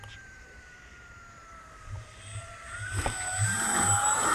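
Electric motor and propeller of a Dynam Primo RC plane: a faint whine that sinks slowly in pitch, then grows loud about three seconds in as the plane comes close across the grass. Near the end its pitch rises sharply as the motor speeds up.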